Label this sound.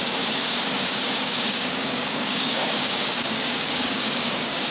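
spray gun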